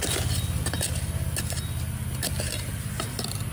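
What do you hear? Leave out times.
Irregular sharp clinks, about ten of them.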